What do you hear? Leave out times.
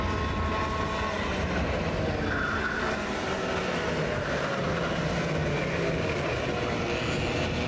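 Several Raket junior karts' two-stroke engines racing past, their pitches rising and falling as they accelerate and lift off through the corners.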